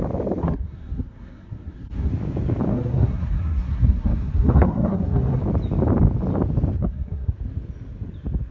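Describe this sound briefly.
Wind buffeting the microphone of a camera moving along a road, a rough low rumble in gusts.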